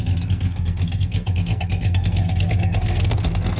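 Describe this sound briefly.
Big-block Ford V8 idling low, at about 450 RPM, heard close at the exhaust tailpipes as a steady low note with fast, even pulses.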